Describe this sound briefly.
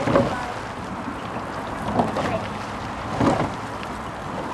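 A rowing eight racing past.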